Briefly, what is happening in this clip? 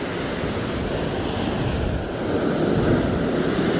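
Sea surf surging and washing over a rock ledge, rising and falling with each wave.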